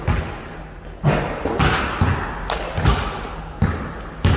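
Basketball bouncing on a gym floor, about eight uneven bounces, each thud trailing off in the hall's echo.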